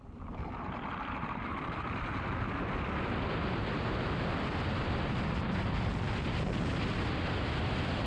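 Rush of wind on a ski jumper's helmet-mounted GoPro Hero 8, with the skis running in the summer inrun track: it builds about half a second in as he picks up speed, then stays steady and loud through take-off and flight.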